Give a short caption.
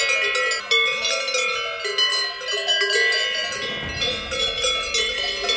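Many livestock bells clanking and ringing together at different pitches, restruck irregularly, as from a grazing herd of cows wearing cowbells.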